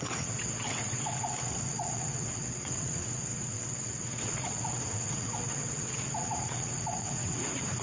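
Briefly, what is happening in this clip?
Forest ambience of insects.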